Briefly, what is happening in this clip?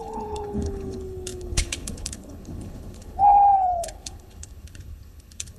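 Night-ambience animal howls.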